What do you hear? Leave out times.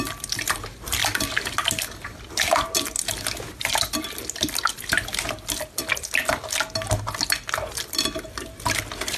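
Hands squeezing and kneading thick slime, a dense run of loud crackling, squishing clicks.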